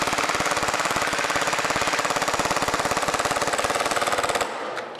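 Action Army AAP-01 gas blowback airsoft pistol firing a long full-auto burst, a very rapid even stream of shots. It stops abruptly about four and a half seconds in.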